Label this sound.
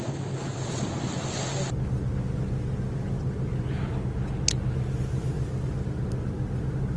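boat engine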